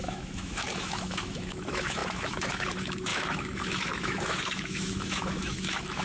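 Metal hoe blade chopping and scraping through wet mud in shallow water, with repeated irregular strokes and water sloshing and trickling. A faint steady low hum runs underneath.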